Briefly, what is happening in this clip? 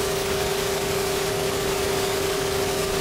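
Steady aircraft cabin noise as heard through the cockpit intercom feed: an even hiss under a hum held at one unchanging pitch, with the PA46 Meridian's turboprop running at constant power.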